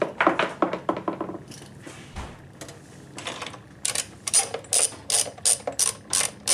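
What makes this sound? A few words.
ratchet wrench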